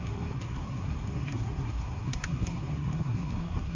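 Steady low rumble of a car idling, heard inside the cabin, with faint scattered wet clicks of a dog licking a soft-serve ice cream cone.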